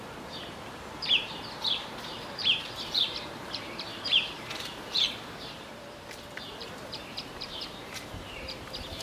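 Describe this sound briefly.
Small songbirds chirping.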